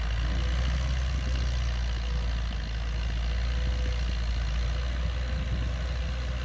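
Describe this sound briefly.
Massey Ferguson 290 tractor's four-cylinder diesel engine running steadily under load, pulling a disc plough through dry soil.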